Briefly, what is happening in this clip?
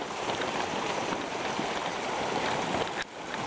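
Heavy rain pouring down, with runoff water rushing along a flooded street and spouting from a drain outlet at the curb.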